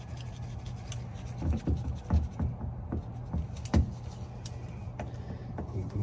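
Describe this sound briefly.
A wrench clicking and scraping on a threaded fitting at an air conditioner air handler's drain outlet as the fitting is worked loose, in scattered light clicks over a steady low hum.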